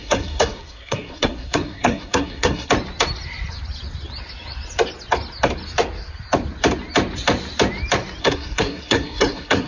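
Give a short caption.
Hammer driving fencing staples to tack poultry netting to the side of a building.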